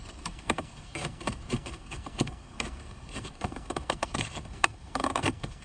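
Plastic console trim clips of a 2004 Honda Civic's automatic shifter bezel clicking and creaking as the bezel is pulled up by hand, with a longer creak near the end as the front clips let go. It sounds like breaking plastic, but it is the clips releasing as designed.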